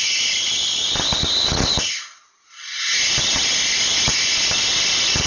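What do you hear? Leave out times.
High-voltage arc from a Fujitsu E155 CRT monitor's flyback transformer, burning as a blue plasma arc: a loud, steady hiss.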